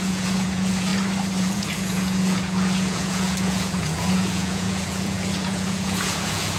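A steady low motor hum holding one pitch, with a slight wobble about halfway through and faint scattered ticks over it.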